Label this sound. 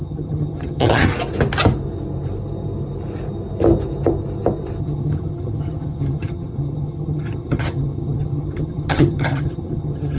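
knife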